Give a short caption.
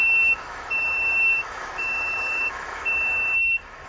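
Breathing-apparatus distress signal unit (DSU) sounding its alarm under test.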